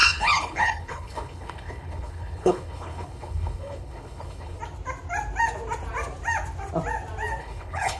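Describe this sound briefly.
Three-week-old American bully puppies whimpering and squealing while being hand-fed raw meat.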